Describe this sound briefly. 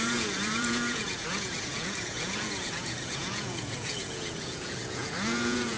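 Frogs calling from the reeds.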